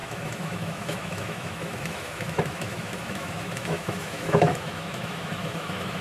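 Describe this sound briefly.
Cod fish and tomatoes sizzling in sauce in a frying pan: a steady hiss with scattered crackling pops.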